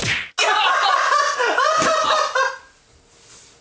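A sharp hand slap on a person's head, then about two seconds of loud, high-pitched vocal outcry that stops before the final second.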